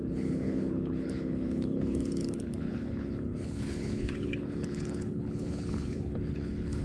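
Steady low motor hum of several even tones that eases slightly about halfway through, with faint scrapes and ticks over it.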